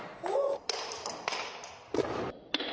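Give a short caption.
Table tennis ball in a fast rally.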